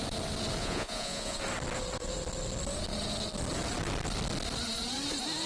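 FPV drone's electric motors and propellers whining, heard through the onboard camera's microphone, loud with rushing wind; the pitch sags and swells with the throttle and climbs near the end.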